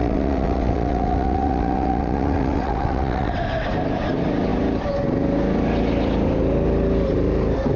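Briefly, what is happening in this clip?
Petrol go-kart engine running at full effort under the driver, its pitch climbing as the kart speeds up and dropping back several times as it slows for corners.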